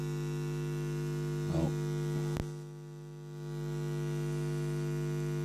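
Steady electrical mains hum with several overtones. About one and a half seconds in there is a brief low murmur, then a single sharp click, the loudest sound. After the click the hum dips quieter for about a second before returning.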